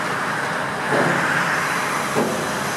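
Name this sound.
engine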